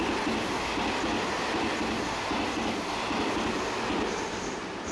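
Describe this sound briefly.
Meitetsu express electric train passing through a station at speed: its motors whine, rising slowly in pitch.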